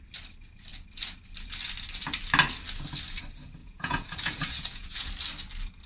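Parchment paper rustling and crinkling as an upside-down nonstick cake pan is handled and shifted on it to release the cake, with a sharp knock about two and a half seconds in.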